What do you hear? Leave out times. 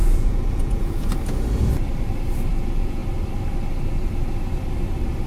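Mercedes CLA 200's four-cylinder petrol engine idling, a low steady rumble heard from inside the cabin. The engine is misfiring, and the scan tool reports ignition coil faults.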